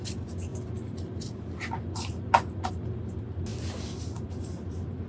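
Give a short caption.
Hands pressing and smoothing thin rice paper and straw onto a canvas: scattered soft crackles and sharp little taps.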